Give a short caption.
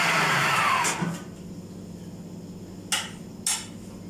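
Electric food processor chopping fava beans with a little added water into ta'meya (falafel) paste.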